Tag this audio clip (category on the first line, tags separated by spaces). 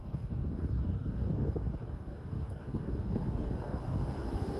Sound effects > Vehicles
Tampere traffic